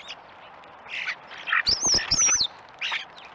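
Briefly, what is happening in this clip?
A flock of European starlings calling while they feed: a near-continuous run of short harsh squawks and chatters.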